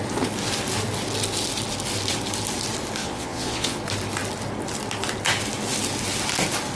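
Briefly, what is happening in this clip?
Plastic bubble wrap being handled and peeled open, crinkling with irregular sharp crackles.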